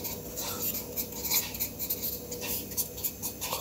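A pen writing on paper on a clipboard: faint, irregular scratching strokes as a word is written out.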